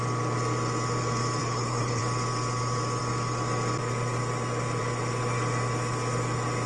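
12x36 metal lathe running steadily while its tool cuts a scrap steel ring. A constant motor and gear hum with steady high whining tones over it.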